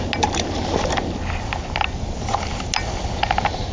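Small clicks and light knocks of rod, reel and tackle being handled in a kayak over a low steady rumble, with one sharper click about three seconds in.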